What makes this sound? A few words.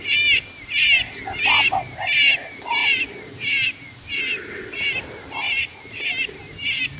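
animal call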